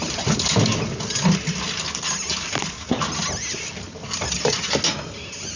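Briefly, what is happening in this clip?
Newborn ferret kits, a few hours old, making tiny squeaks, mixed with rustling and crackling of nest straw.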